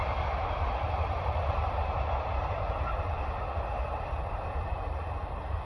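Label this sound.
freight train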